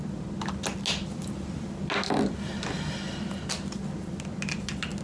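Marker pens and their plastic caps being handled and set down on a wooden desk: a few sharp clicks and knocks, the loudest about two seconds in.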